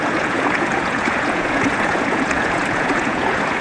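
Small mountain stream running high with snowmelt, its water babbling steadily over rocks and a small drop.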